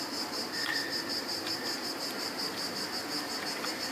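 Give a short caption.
Desktop PC running with a steady fan hum and a faint, steady high-pitched whine, while keyboard keys click now and then.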